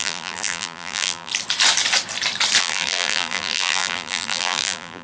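Hockey trading cards being handled and flipped through, a quick run of crinkling rustles that stops shortly before the end.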